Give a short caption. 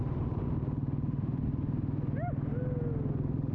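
Motorcycle engine running while riding along the road, its note shifting in steps several times.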